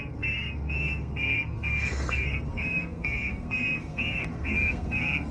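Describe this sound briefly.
Truck engine running with a low rumble.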